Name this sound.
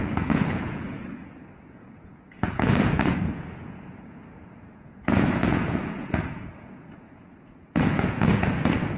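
fireworks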